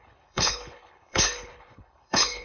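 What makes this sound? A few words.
pistol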